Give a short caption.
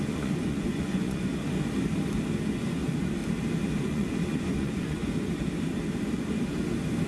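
Cabin noise of a Boeing 737-400 taxiing, its CFM56-3C1 turbofan engines running at idle: a steady low rumble with a faint steady whine on top.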